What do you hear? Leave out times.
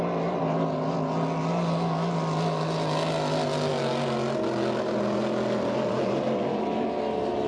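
Racing powerboats' engines running hard at full speed.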